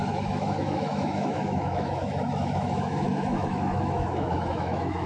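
New Holland 3630 tractor's three-cylinder diesel engine running steadily under load as it pulls a plough deep through dry soil.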